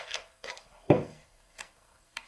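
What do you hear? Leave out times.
Deck mud (sand-and-cement dry pack) being scooped and packed by hand under a linear shower drain to level it: irregular gritty scraping and rubbing.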